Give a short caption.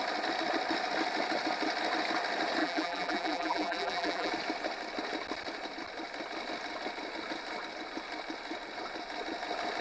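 Honda 8 hp four-stroke outboard idling steadily, with its lower unit running in a bucket of water. It holds a fast, even idle after its carburetor's idle jet was cleaned and the idle screw was turned clockwise.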